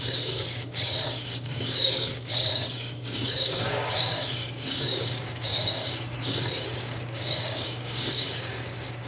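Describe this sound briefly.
A D2 steel knife blade, held at a fixed angle by a clamp-on guide, being stroked back and forth across a sharpening stone in a steady, even rhythm of grinding strokes, raising a burr along the edge.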